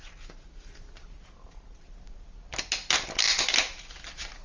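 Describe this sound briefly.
A small tarot deck being shuffled by hand.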